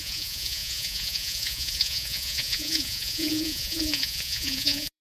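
Chicken legs deep-frying in oil in an aluminium wok: a steady sizzle with fine crackles. A few short low pitched calls come through in the second half, and the sound cuts off abruptly near the end.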